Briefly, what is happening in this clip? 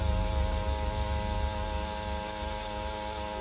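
Steady electric hum from a small motor.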